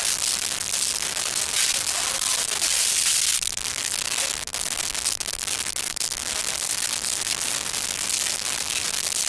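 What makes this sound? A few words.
noise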